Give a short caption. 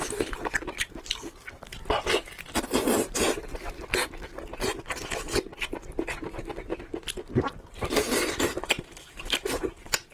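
Eating steamed chicken: wet chewing, lip smacks and slurps as soft chicken meat and skin are bitten and torn apart by hand, with many short sharp clicks and a few denser noisy stretches.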